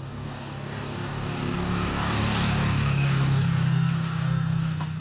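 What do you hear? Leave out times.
A motor vehicle passing close by.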